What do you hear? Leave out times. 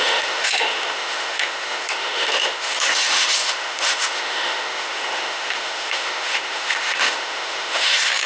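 A steel ramrod moving on its swivel under the barrel of an antique flintlock pistol: light metal scrapes and small clicks.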